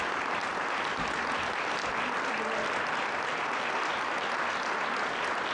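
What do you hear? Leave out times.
An audience applauding steadily, the dense clatter of many hands clapping at once.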